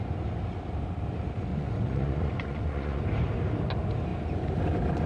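A steady low rumble with a faint constant hum, and a couple of faint short ticks about two and a half and four seconds in.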